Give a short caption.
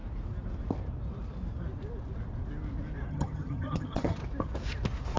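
Sharp knocks of cricket balls striking bats and bouncing on the artificial net pitch, scattered irregularly.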